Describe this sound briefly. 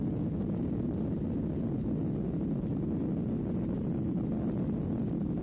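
Jet airliner heard from inside the cabin over the wing as it rolls along the runway: a loud, steady low roar and rumble from the engines and wheels.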